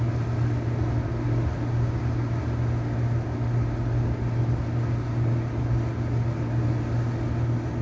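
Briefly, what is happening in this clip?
A steady low machine hum that runs unchanged, with no knocks or tool strikes.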